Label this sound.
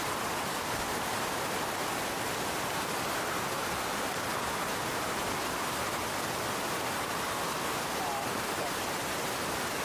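hiss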